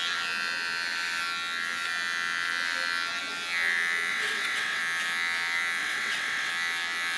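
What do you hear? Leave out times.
Small cordless hair clipper buzzing steadily while trimming short hair around the ear, its hum growing louder and quieter as the blade is worked along the hairline.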